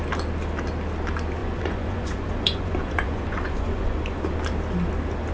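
Close-miked chewing of frozen cheesecake: soft, irregular wet mouth clicks, with a sharper click near the end, over a steady low hum.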